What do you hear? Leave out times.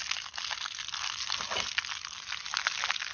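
Aluminium foil packets crinkling and rustling as they are handled.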